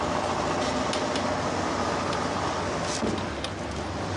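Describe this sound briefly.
Steady street and vehicle noise with a few sharp clicks and knocks of doors and latches.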